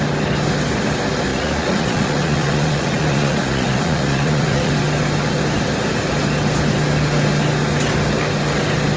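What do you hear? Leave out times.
Steady low hum of laundromat machines running.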